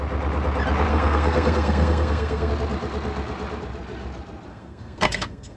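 An engine's noise swells and then fades away over a few seconds, with a steady low hum under it, followed by a single sharp knock near the end.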